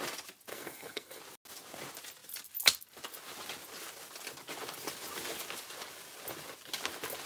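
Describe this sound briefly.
Folded paper slips rustling and crinkling as hands rummage through them in a cloth storage basket.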